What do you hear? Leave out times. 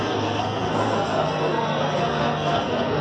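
Army trucks' diesel engines running steadily at low revs, with people talking in the background.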